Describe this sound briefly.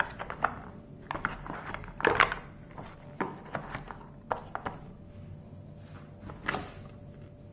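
Phone packaging and accessories being handled by hand: irregular rustles, taps and clicks of a plastic-bagged USB cable and a cardboard box and tray.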